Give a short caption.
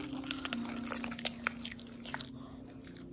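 A Maltese dog chewing small cubes of cucumber, with faint, crisp, irregular crunches throughout.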